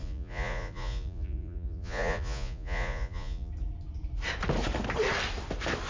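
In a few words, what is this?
breathing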